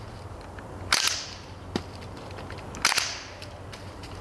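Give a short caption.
Umarex Steel Strike CO2-powered BB rifle firing.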